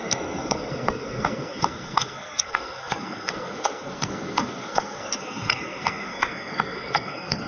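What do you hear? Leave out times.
Pestle pounding red chilies and garlic in a stone mortar.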